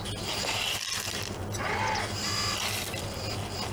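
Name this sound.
gravel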